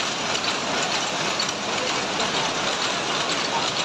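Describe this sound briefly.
An old sheet-metal strip-feeding machine running, a steady, dense mechanical clatter of rollers and moving metal parts with a fast, even rattle.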